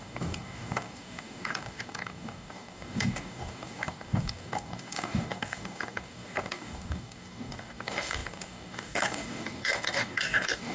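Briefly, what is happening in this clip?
Plastic shell of a Gemmy Johnny the Talking Toilet toy being pried apart by hand: scattered clicks and creaks.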